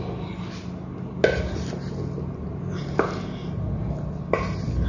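A wooden spatula knocks three times against the inside of an aluminium pressure cooker while cooked rice is stirred and fluffed, over a low steady hum.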